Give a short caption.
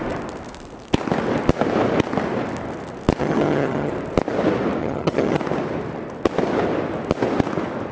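Leviathan firework cake firing.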